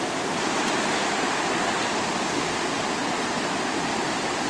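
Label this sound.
river rapids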